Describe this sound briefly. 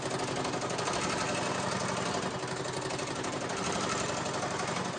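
Matthys power hammer hammering an aluminium body panel at a fast, steady rate as the panel is worked between its dies, shaping it.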